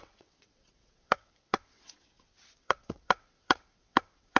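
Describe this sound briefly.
Wooden mallet striking a wood chisel, cutting into a green log.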